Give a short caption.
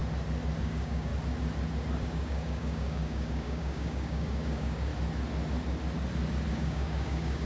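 Boat engine running steadily with a low, pulsing drone, over a constant rush of water and wind noise.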